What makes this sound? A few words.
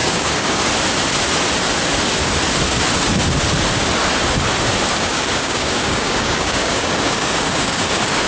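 background noise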